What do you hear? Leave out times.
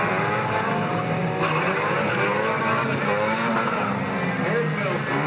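Engines of a pack of 1600cc autocross cars racing, several engines revving up and down at once and overlapping as the cars go through the corner and pass.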